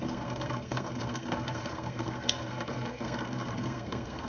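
Thin stream of tap water running from a kitchen faucet into a stainless-steel sink, with small, quick clicks of a cat lapping at the stream. A steady low hum runs underneath.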